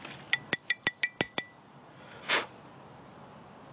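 A small dug relic bullet, hollow at the base, being tapped out to knock the soil from its hollow: about seven quick, sharp taps with a short metallic ring in a little over a second, followed by one brief burst of noise about two and a half seconds in.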